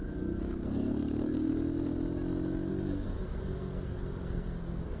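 Euro Marvel 130i scooter engine under way. It pulls with a slowly rising pitch, then drops back about three seconds in as the throttle eases and settles lower, over a low wind rumble.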